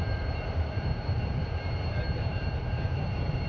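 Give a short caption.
Two BNSF diesel-electric locomotives idling while standing still: a steady low engine rumble with a steady high whine over it.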